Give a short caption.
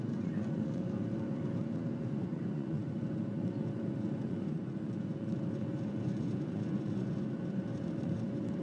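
Cabin noise of a Boeing 737 climbing out after takeoff, heard inside the cabin: the steady roar of the jet engines and rushing air, with a few steady engine tones running through it.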